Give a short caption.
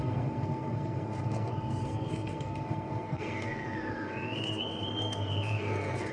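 An emergency vehicle siren wailing in the background.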